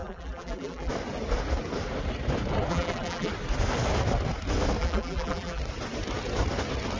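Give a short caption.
Strong wind buffeting the microphone.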